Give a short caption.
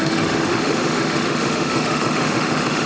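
A click.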